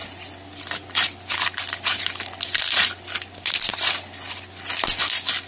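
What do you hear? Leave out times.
Clear slime mixed with sand being squished, folded and stretched by hand, giving off irregular sticky crackles and small pops.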